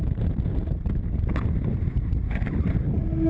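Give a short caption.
Wind rushing over a helmet-camera microphone in skydiving freefall, a loud steady buffeting.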